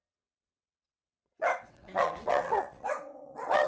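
A dog barking in a quick series of about five loud barks, starting suddenly about one and a half seconds in.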